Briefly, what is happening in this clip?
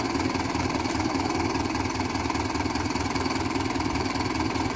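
Tractor's diesel engine idling steadily with an even, rhythmic chug.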